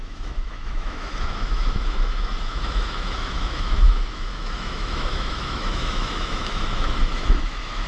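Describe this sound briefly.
Sea water splashing and sloshing around a surfboard, with wind buffeting the microphone.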